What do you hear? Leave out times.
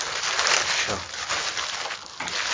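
Plastic courier mailer and bubble wrap crinkling and rustling in irregular bursts as a parcel is unwrapped by hand.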